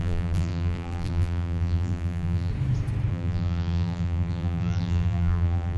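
Small birds chirping in short high calls, more of them in the second half, over a steady low rumble and a few faint clicks.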